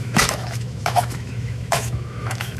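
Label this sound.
cat kibble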